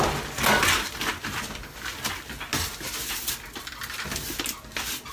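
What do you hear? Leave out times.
Small hand broom sweeping dryer lint across a tile floor and into a dustpan, in scattered strokes with knocks of the pan.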